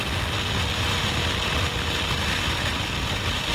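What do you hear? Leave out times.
Yamaha MT-09 inline-three motorcycle running at steady road speed, under heavy, steady wind rush on the rider's microphone.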